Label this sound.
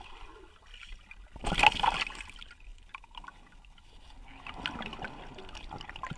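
water splashing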